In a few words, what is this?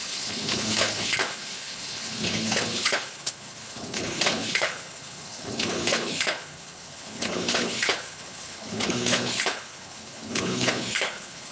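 stamping press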